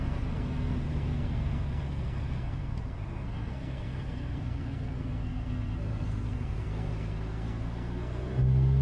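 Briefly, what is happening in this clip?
Motorcycle engine running on the road.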